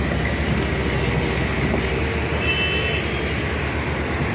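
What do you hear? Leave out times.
Diesel engines of crawler excavators working hard under load, a steady heavy rumble with a faint high whine running through it.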